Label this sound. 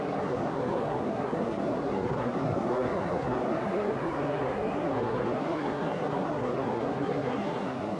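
surf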